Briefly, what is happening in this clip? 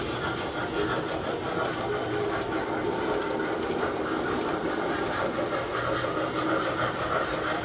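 Tinplate model trains running on metal track: a steady whir of electric motors and gearing with the fast clatter of wheels over rail joints.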